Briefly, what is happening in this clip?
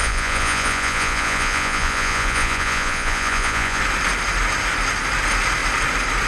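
Motorcycle cruising steadily at dual-carriageway speed, heard from the rider's position: a constant rush of wind and road noise over the mic with the engine's drone underneath, without pause or change.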